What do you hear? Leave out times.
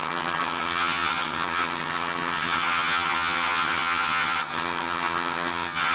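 Index vertical milling machine running.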